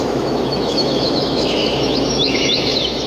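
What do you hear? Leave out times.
Birds chirping in short repeated calls over a steady rushing background noise.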